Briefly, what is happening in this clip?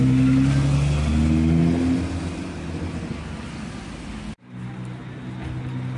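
Nissan GT-R's twin-turbo V6 with a tuned exhaust accelerating away.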